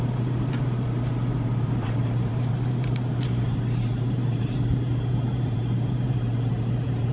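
A steady low hum with a few faint, light clicks over it.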